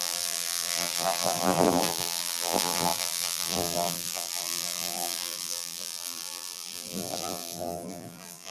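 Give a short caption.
Chopped onion, green chilli and spring onion hit hot oil with frying garlic in a non-stick kadai.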